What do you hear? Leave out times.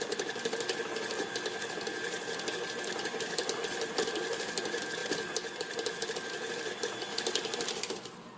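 KitchenAid stand mixer running steadily on speed 4, its motor whining while the flat beater knocks and rattles chicken breasts around the stainless steel bowl, shredding them.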